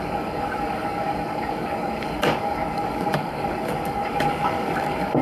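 Two sharp knocks about three seconds apart as a baby slaps a laptop's keyboard, over a steady hum.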